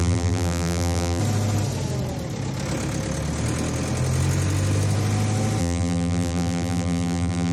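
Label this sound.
farm engine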